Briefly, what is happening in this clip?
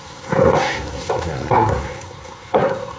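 Irregular knocks and clatters of hard fittings, mixed with a little water noise, from handling a toilet cistern and its flush mechanism, which is sticking.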